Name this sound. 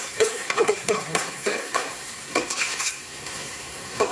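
spoon in pot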